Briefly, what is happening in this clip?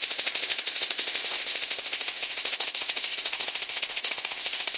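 Insect wings beating.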